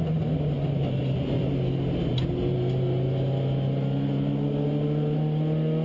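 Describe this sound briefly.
Porsche 924 race car's four-cylinder engine heard from inside the cockpit, running hard.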